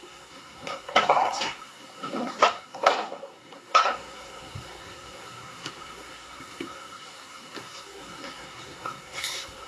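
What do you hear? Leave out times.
Close-up eating sounds.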